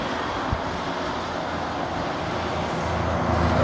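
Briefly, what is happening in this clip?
Road traffic, with a diesel truck's engine passing close.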